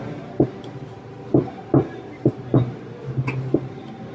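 About half a dozen soft, irregular taps and knocks as a paintbrush and hands work on a paper plate and a wooden panel on a tabletop.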